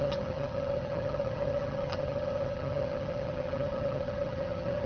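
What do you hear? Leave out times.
Airliner cabin noise while taxiing after landing: a steady low rumble with a constant droning tone over it, the jet engines at idle.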